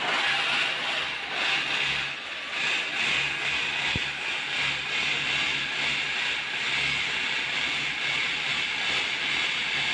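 Electric drill boring a hole through ceramic wall tile, running steadily and without a break.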